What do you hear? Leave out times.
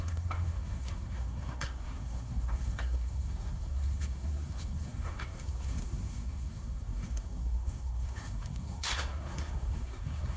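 Meat and chicken kebab skewers sizzling over a charcoal grill, with a steady low rumble underneath. Scattered sharp clicks come through.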